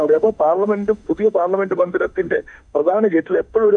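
A man speaking continuously over a telephone line, his voice thin and cut off at the top.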